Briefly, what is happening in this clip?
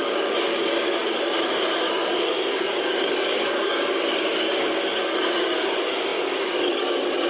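Radio-controlled model T-34 tank driving across a hardwood floor, its drive motors and tracks running with a loud, steady mechanical noise.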